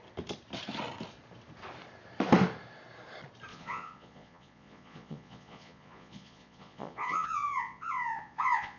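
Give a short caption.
Miniature Pinscher puppies whining.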